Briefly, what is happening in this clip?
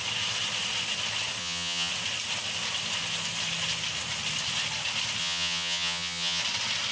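John Deere 6620 combine running steadily as it harvests corn: the drone of its turbocharged diesel engine mixed with the whir of the header and threshing machinery. It grows gradually louder as the machine comes closer.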